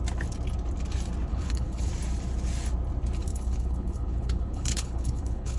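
Small objects being handled: clicking, light metallic jangling and rustling. Under it runs the steady low hum of the idling car.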